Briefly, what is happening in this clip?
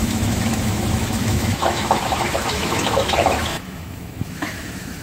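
Steady hiss and patter of sleet falling, with drips.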